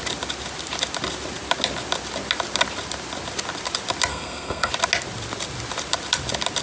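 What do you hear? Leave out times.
Syrian hamster gnawing on a cheese-shaped chew toy: faint, quick, irregular crunching clicks in clusters.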